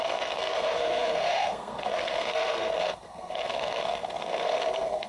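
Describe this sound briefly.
Eerie, static-like space-audio drone presented as the sound of the planet Mercury.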